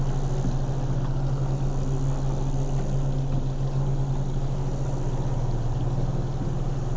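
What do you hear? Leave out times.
Boat's Suzuki DF140A four-stroke outboard motor idling with a steady low hum, with water lapping against the hull.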